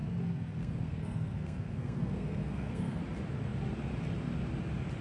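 Steady road traffic noise: a low, even rumble of vehicles on the street.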